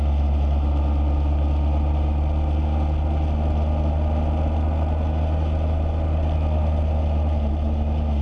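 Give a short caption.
An engine running at a steady speed: a loud, constant low drone whose pitch holds even throughout.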